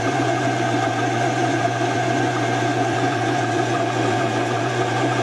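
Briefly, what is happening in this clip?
Small metal lathe running steadily, its motor and gears giving an even hum with a higher whine, while the cutting tool turns down a rubber hockey puck.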